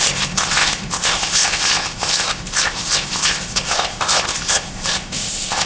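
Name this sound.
spoon stirring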